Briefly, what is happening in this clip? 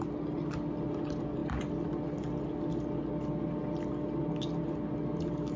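Close-up eating sounds: a person chewing and biting into chicken, with scattered small clicks and smacks, over a steady low hum.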